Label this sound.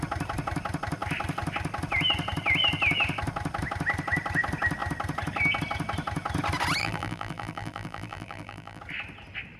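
tractor engine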